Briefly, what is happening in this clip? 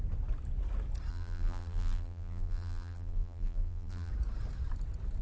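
Wind rumbling heavily on the microphone on a small open boat at sea, with short clicks and rattles now and then.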